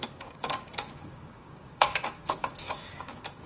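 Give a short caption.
Irregular plastic clicks and knocks as a black plastic cover plate is fitted back onto the metal roller frame of a Kyocera PF-740 paper feeder.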